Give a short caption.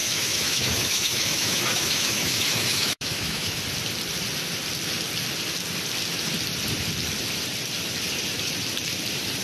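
Hail and heavy rain falling steadily, a dense, even patter on the ground.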